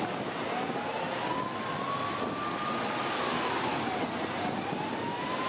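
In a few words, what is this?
siren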